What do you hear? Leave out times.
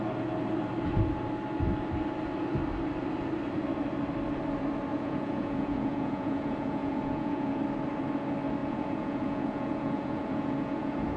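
Milling machine spindle running steadily, turning a coaxial centering indicator, with a geared hum of several steady tones.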